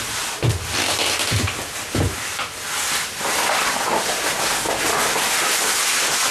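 Leather shirt rustling and creaking as it is handled and pulled on over the shoulders. In the first two seconds come four low thumps: footsteps of platform boots on a wooden floor.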